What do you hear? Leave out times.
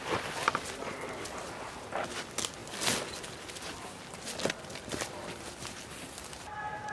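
Footsteps through forest undergrowth, boots scuffing and brushing through low vegetation with irregular crackles of twigs and gear rustle.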